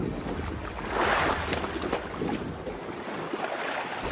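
Wind on the microphone and seawater sloshing along a boat's hull, with a louder rush of water about a second in.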